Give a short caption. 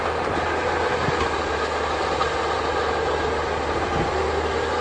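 Tracked hydraulic excavator's diesel engine running steadily as it works, with a few sharp clicks and clanks.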